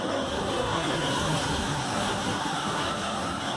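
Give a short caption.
Steady highway traffic noise: a continuous rush of tyres and engines from passing cars, trucks and motorcycles, with engine hums coming and going as single vehicles pass.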